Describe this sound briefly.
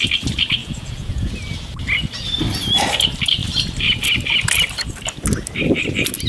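Crucian carp and small carp flapping and splashing in a keepnet and a bucket of water as a hand handles them. A bird sings two runs of rapid, repeated high notes over it.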